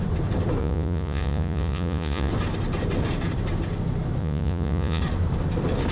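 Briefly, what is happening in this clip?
Electric rack-railway train of the Schynige Platte Railway running steadily, heard from the driver's cab.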